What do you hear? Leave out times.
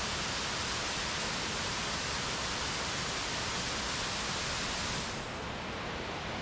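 Waterfall cascading over rock ledges: a loud, steady rush of falling water. Its tone changes abruptly several times.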